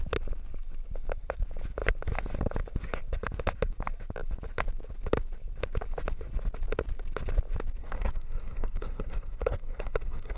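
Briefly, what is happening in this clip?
Bicycle rattling and clattering over a rough concrete lane, the wire front basket and frame knocking with every bump, over a low rumble of wind on the microphone.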